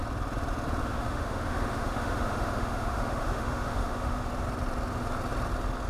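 Kawasaki KLR650S's single-cylinder engine running at a steady pace while the motorcycle rides along, its low hum holding even throughout under a steady rush of wind and road noise.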